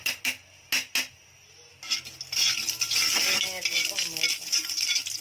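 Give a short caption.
A few sharp knocks on a frying pan.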